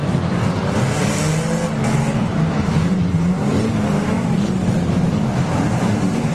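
Engines of a pack of banger racing cars running and revving together on the track, many engine notes overlapping and rising and falling at once, loud and continuous.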